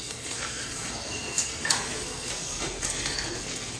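Interior door being opened and handled by its knob, with a sharp click about two seconds in.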